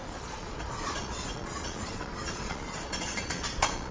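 Steady rumble and hiss of restaurant background noise, with a few light clicks near the end.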